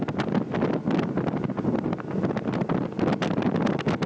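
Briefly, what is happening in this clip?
Johnson 150 outboard motor running at speed under way, a steady engine note under the rush and splash of the wake, with frequent gusts of wind buffeting the microphone.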